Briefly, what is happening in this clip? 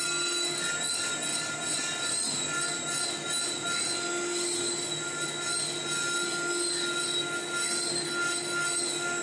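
CNC router spindle whining steadily while its carving bit cuts a relief pattern into a wooden panel. The high-pitched screech wavers slightly as the tool moves through the wood.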